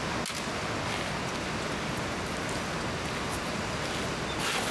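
Steady outdoor background hiss, with one sharp click about half a second in and a few short knocks or rustles near the end.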